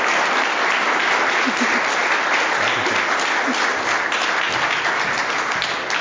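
Audience applauding, dense steady clapping from a full hall that begins to die away near the end.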